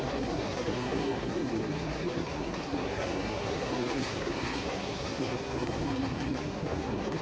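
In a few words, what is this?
train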